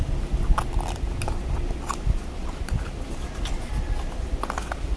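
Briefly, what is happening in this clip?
Hands handling a white cardboard earphone box, fingers rubbing and sliding the card as the inner box is pulled from its sleeve, with scattered small clicks and taps of cardboard.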